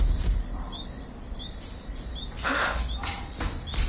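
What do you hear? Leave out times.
Night ambience of crickets: a steady high trill with small repeated chirps. A few soft thumps come through it.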